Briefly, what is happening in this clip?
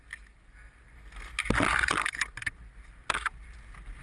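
Yamaha YZ250 two-stroke dirt bike engine.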